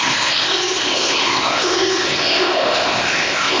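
Arena sound of a college basketball game in play: a steady crowd murmur with a basketball bouncing on the court.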